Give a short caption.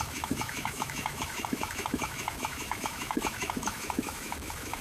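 Homemade tin-can Stirling engine running.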